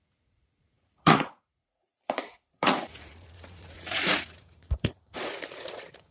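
Silence at first, then a sudden knock and a run of rustling and scraping from a phone being handled right against its microphone, with two quick clicks about four and a half seconds in.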